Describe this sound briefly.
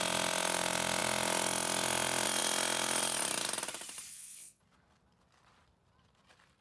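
Corded electric demolition hammer chiselling into a concrete deck.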